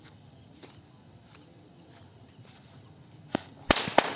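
Crickets chirring steadily. Near the end, a string of small bijli firecrackers starts going off with a few sharp bangs in quick succession.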